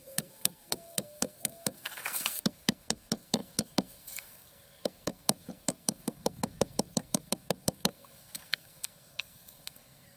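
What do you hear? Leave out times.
The back of a small axe head hammering short wooden stakes into sandy ground.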